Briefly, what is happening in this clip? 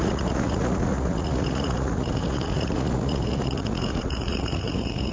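Loud, steady rush of airflow over the onboard camera microphone of a Multiplex Cularis model glider in flight. A faint high whine comes and goes several times.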